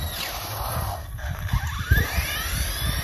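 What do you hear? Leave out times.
Radio-controlled buggy's motor whining, rising and falling in pitch again and again as it accelerates, brakes and passes on asphalt.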